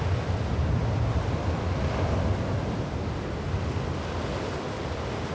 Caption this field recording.
a short walk on the windy beach. muscular waves slash at the sand. many terns sitting around, crying out occasionally. two anglers shouting to each other. wind shredding the words, they finally let it slide as the wind is too strong to communicate.